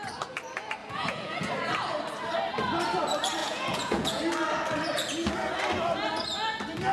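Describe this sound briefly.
Basketball game play on a gym's hardwood court: the ball bouncing on the floor, with indistinct shouts and calls from players and the bench throughout.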